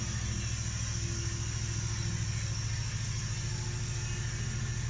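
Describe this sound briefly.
Large band sawmill running with a steady machine hum.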